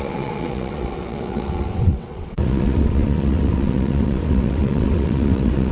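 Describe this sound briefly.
A regional electric multiple unit runs in along the platform with a steady electric whine.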